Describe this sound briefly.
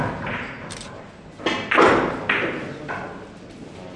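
Russian pyramid billiard balls being struck.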